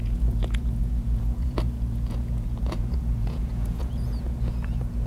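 A person chewing a bite of fresh spring roll with shrimp, noodles and raw carrot: faint, scattered crunches and mouth clicks over a steady low hum.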